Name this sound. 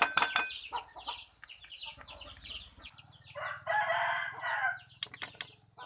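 chicken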